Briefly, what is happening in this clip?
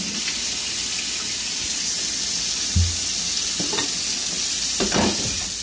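Kitchen tap running steadily into a stainless steel sink, the stream splashing over a peeled potato and a vegetable peeler being rinsed.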